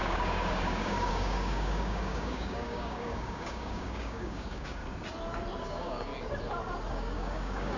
at the moment the most vivid area in small village
Višnjan, Croatia, 12 July 2014, 14:14